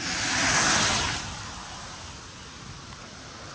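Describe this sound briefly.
Vehicles passing on the road.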